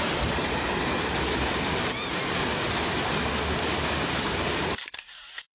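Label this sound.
waterfall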